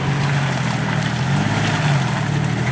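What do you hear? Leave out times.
1998 Jeep Cherokee XJ's engine revving up and falling back again and again as it crawls through deep wet mud, with a steady rush of tyres churning mud and water.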